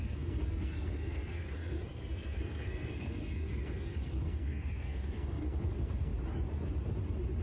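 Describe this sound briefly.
Freight train's open-top hopper cars rolling past close by: a steady rumble and rattle of steel wheels on the rails, with a few spells of higher-pitched wheel noise.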